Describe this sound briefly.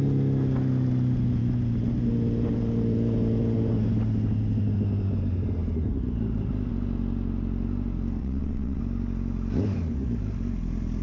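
Inline-four litre sport bike engine riding through town: a quick rev early on.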